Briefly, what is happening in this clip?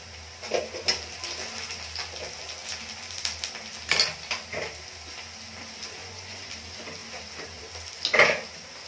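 Pumpkin being peeled and cut by hand with a knife over a steel plate: soft scraping and a few sharp clinks of metal on the plate.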